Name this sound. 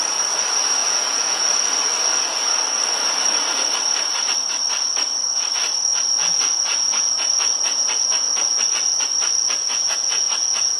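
firework flare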